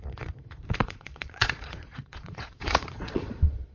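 Irregular clicks, taps and rustles of a small foam RC plane and its plastic landing gear being handled and pressed into place by hand. The handling stops about three and a half seconds in.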